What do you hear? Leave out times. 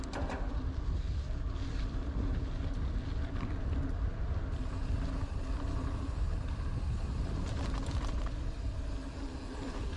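Mountain bike being ridden uphill on a wet trail: heavy wind rumble on the camera's microphone over tyre and drivetrain noise, with scattered clicks and knocks.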